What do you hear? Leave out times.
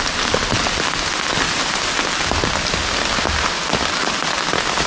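Hard rain falling on the flysheet of an OEX Rakoon II tent, heard from inside: a steady hiss dotted with many sharp individual drop hits.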